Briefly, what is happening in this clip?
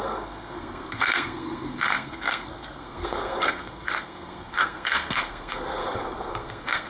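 YongJun MGC magnetic 4x4 speed cube being turned by hand: irregular quick plastic clicks and clacks as its layers are turned and snap into place, some single, some in fast clusters, while its centres are being solved.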